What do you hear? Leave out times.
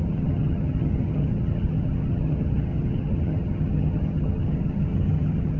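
Steady low rumble of a container ship under way, its machinery giving a constant, unchanging hum.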